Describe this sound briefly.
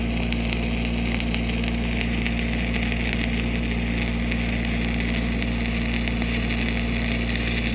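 Stick (shielded metal arc) welding on heavy steel pipe: the electrode's arc crackles steadily, over a steady low hum.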